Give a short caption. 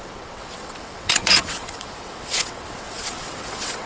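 Footsteps rustling slowly through undergrowth in the dark.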